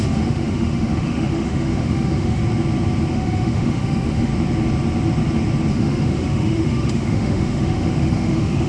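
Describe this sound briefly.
Steady cabin noise of a jet airliner in flight: an even low rumble of engines and rushing air.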